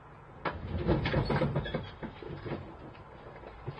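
Ride-on lawn tractor, engine off, being pulled backward by hand out of a van onto wooden plank ramps: its wheels rumble and knock over the floor and planks. The rumble is loudest from just under a second in, then gives way to scattered knocks.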